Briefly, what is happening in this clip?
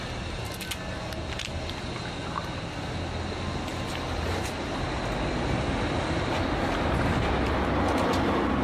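Street traffic.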